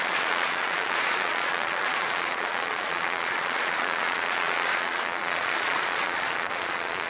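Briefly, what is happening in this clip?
Audience in a large hall applauding steadily.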